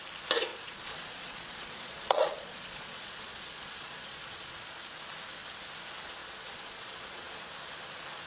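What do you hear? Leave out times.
Kale and pork stir-frying in a steel wok.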